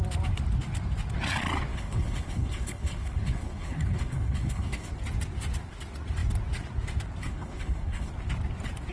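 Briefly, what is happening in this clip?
Ex-racehorse trotting under a rider on a sand arena: a steady run of muffled hoofbeats, broken by five short breathy snorts, the last two the loudest.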